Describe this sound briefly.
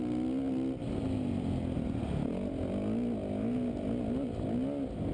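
Motocross dirt bike engine at race pace, heard close up from a camera mounted on the bike: the revs rise and fall constantly through gear changes, corners and jumps.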